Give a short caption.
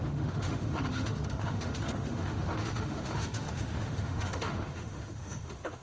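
A small 2-foot-gauge electric steeple cab locomotive and gondola car rolling along the track: a low rumble with wheels clicking and clacking over rail joints.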